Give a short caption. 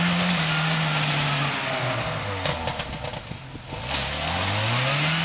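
VIS-23461 pickup's engine revving up and down again and again as the truck is bogged in the mud of a washed-out stream bed, wheels churning mud and water.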